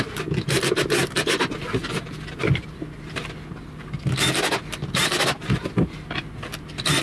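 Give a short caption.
Laminated plywood table parts being handled on a wooden workbench: scattered knocks and clicks.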